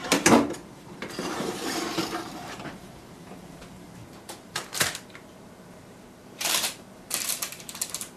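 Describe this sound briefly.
Kitchen handling noises.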